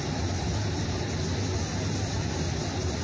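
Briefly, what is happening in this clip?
Steady rush of a shallow river running over a stony bed, an even noise without breaks.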